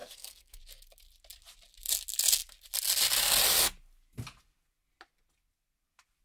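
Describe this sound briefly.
Hook-and-loop (Velcro) strips and discs being peeled off a board one after another.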